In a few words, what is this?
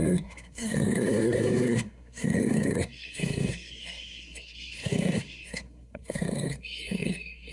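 dog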